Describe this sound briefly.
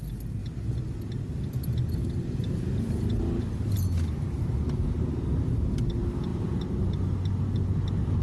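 Car heard from inside the cabin: the engine idles at a standstill.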